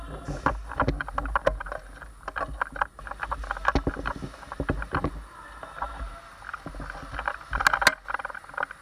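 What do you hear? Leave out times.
Rubbing and rumbling of a moving body-mounted camera as a player creeps along, with footsteps, gear rattle and scattered sharp knocks and clicks.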